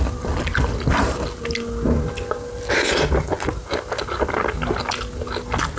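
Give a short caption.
Close-miked eating sounds.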